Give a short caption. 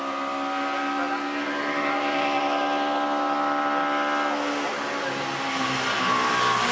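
Single-seater formula race car's engine at high revs as the car climbs towards the listener.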